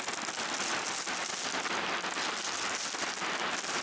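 Clear plastic packaging bag crinkling and rustling as hands handle it and pull it open, with many small sharp crackles throughout.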